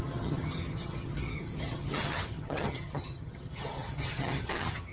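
Sharp metallic clinks and knocks of hand tools and engine parts being handled during scooter engine reassembly: two close together a little under three seconds in, and the loudest near the end.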